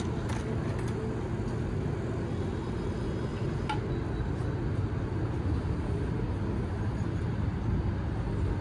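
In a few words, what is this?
coin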